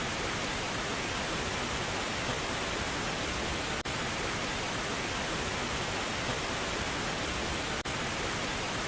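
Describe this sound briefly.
TV static: a steady, unbroken hiss of white noise, heaviest in the treble.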